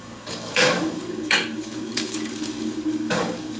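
Scissors snipping through houseplant leaves: two sharp snips about a second apart near the start and a softer one near the end.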